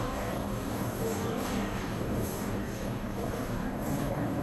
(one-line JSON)
{"title": "Zürich West, Schweiz - Toni-Areal, Foyer", "date": "2014-12-31 11:00:00", "description": "Toni-Areal, Foyer, Zürich West", "latitude": "47.39", "longitude": "8.51", "altitude": "408", "timezone": "Europe/Zurich"}